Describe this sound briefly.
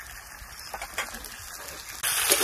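Chicken pieces frying in spice paste in an aluminium kadai, sizzling while a metal spatula scrapes and stirs them.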